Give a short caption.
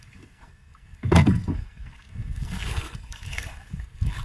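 Water sloshing and splashing around a small wooden outrigger canoe coming in over shallow water.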